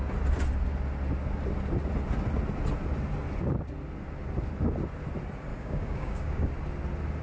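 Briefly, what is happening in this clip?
Hino Dutro light truck's diesel engine and road noise heard inside the cab while cruising at highway speed: a steady low drone, with the engine note shifting now and then and occasional short knocks and rattles.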